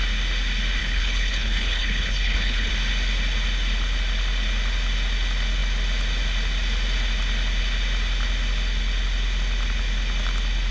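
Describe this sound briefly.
Bellanca Decathlon's 150-horsepower Lycoming engine and propeller running steadily while the aeroplane comes in to land, mixed with steady wind rush on an outside, strut-mounted microphone.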